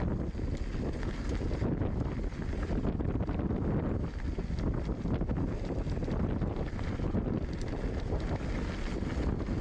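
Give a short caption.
Wind buffeting an action camera's microphone as a Pace RC295 mountain bike rolls down a dirt singletrack, with tyre noise on the grit and small rattles and clicks from the bike throughout.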